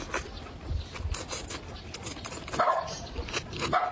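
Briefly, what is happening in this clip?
Close slurping and chewing of stir-fried noodles, with many wet mouth clicks.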